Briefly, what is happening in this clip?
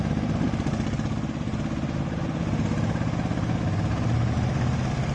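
Engine of a small tracked mini dumper running steadily while its skip tips concrete.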